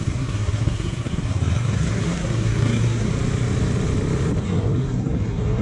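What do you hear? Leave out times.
KTM Duke 390's single-cylinder engine running steadily while the bike is ridden, heard from on the bike, with wind and road noise on the microphone.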